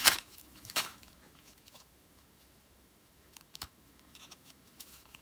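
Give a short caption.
A Panini sticker packet's wrapper being torn open and crinkled by hand.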